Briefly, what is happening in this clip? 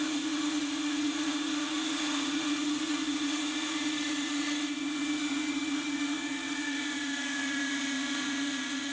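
Electric meat grinder running steadily, grinding meat, its motor giving a loud, even hum.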